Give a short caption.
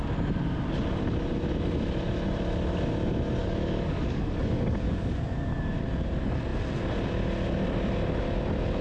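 KTM Duke 200's single-cylinder engine running while riding through city traffic, its pitch drifting gently up and down with the throttle over a steady low rumble.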